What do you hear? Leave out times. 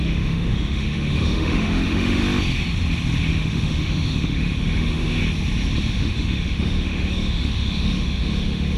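Beta 500 single-cylinder four-stroke dirt bike running through an FMF 4.1 muffler while being ridden, the exhaust note climbing and dropping several times as the rider works the throttle and gears.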